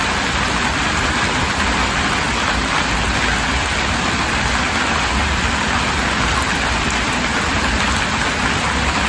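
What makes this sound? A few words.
rain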